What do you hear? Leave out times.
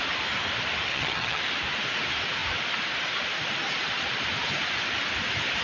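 Steady wind rushing across a phone's microphone, mixed with the continuous roar of surf from a rough, choppy sea.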